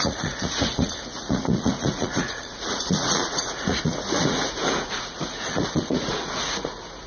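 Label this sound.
dog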